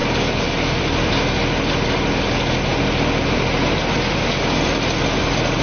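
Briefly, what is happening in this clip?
Tractor-powered corn thresher running steadily while shelling ears of corn: the tractor engine and the thresher make one continuous mechanical noise.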